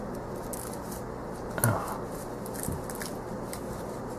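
Small scissors snipping and sliding through the plastic shrink-wrap on a card box, with light crackling of the wrap and one brief louder sound about two seconds in.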